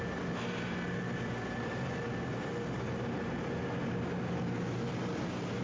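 1999 Mori Seiki SH-400 CNC horizontal machining center running, a loud steady mechanical hum with a faint high whine on top.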